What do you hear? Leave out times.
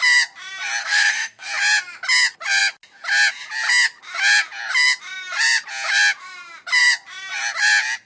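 Magpie chattering.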